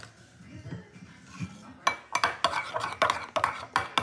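A spoon stirring slime mixture in a bowl, clacking against the bowl's side in a quick run of knocks, about five a second, from about halfway through.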